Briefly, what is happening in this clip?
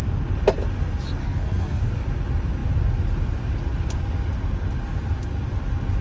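Steady low rumble of a U-Haul box truck's engine and tyres on the road, heard from inside the cab, with a few short clicks along the way.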